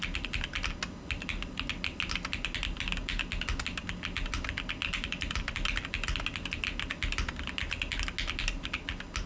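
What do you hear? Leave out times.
Fast typing on a Noir Z2 gasket-mounted mechanical keyboard with SP-Star Yanyu switches, an FR4 plate and PBT keycaps: a rapid, continuous run of keystrokes with a few short pauses.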